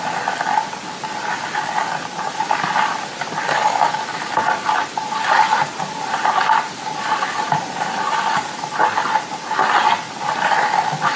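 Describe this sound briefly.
A metal spoon stirring jelly mix in a bowl.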